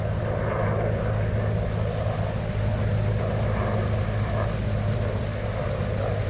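Steady engine drone: a low, even hum with a rushing noise above it, holding level without revving.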